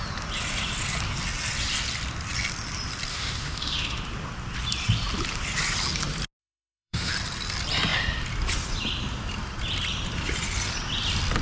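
Wind buffeting an action camera's microphone over water lapping around a kayak. The sound cuts out completely for about half a second midway.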